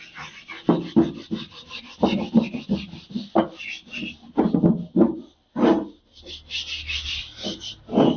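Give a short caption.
Steel wool scrubbing the soapy underside of a thin drum-steel wok to take off rust and grime: a quick, irregular run of rough rasping strokes, with tap water splashing.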